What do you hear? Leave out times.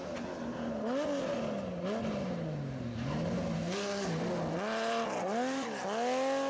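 Rally cars driven hard one after another on a tarmac hill road, engines revving up and dropping back again and again through gear changes and lifts for corners, with tyres squealing at times.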